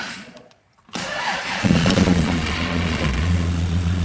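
Triumph TR4's four-cylinder engine cranked on the starter about a second in. It catches within a second and then runs steadily.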